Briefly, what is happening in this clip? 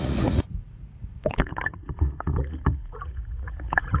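Wind and water noise aboard a small fishing boat.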